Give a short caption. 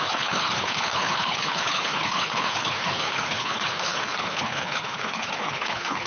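Miniature steam train passing.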